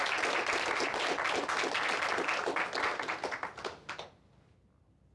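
Audience applauding: many hands clapping for about four seconds, thinning out and stopping.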